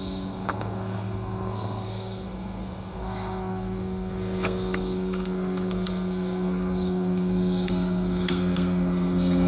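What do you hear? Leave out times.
Steady outdoor insect chorus: crickets chirping in a regular, even rhythm over a continuous high-pitched buzz, with a low steady hum beneath.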